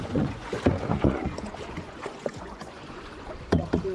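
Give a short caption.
Canoe on the water: irregular knocks of paddles and bodies against the hull, with water splashing.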